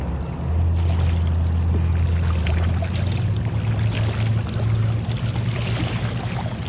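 A hooked blue catfish splashing and thrashing at the water's surface as it is reeled toward the bank, over a low steady rumble.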